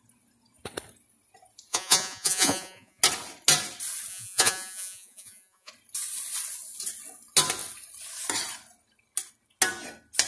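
A metal spoon stirring and scraping pieces of chicken, liver and hotdog in a stainless steel pot, clinking irregularly against the pot, with the meat sizzling as it sautés. The clanking starts about half a second in and stops just before the end.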